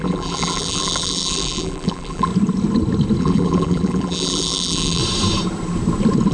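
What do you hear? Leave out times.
Scuba diver breathing through a regulator underwater.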